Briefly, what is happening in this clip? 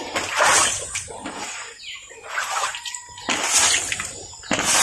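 A long-handled floor squeegee pushing water across a wet concrete floor, in repeated scraping, splashing strokes.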